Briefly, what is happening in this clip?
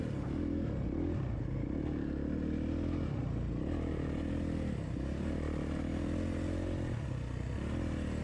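Dirt bike engine running while riding a single-track trail, its pitch rising and falling with the throttle, with frequent knocks and rattles from the rough ground.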